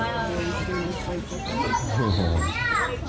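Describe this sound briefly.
Children's excited voices and chatter from people at the glass.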